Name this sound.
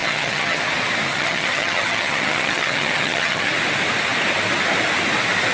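waterfall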